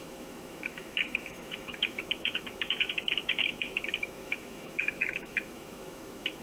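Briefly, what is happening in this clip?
Computer keyboard typing in quick bursts of keystrokes with short pauses between, heard thin and narrow through a phone's speakerphone.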